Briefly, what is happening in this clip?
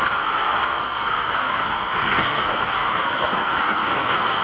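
Steady rush of wind over a helmet camera's microphone on a moving bicycle.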